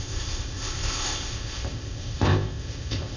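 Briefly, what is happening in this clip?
Kitchen cabinet doors banging shut.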